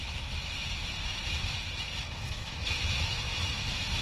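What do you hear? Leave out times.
Wind rushing over the camera microphone of a motor scooter riding along an expressway at speed, over a low rumble of engine and road.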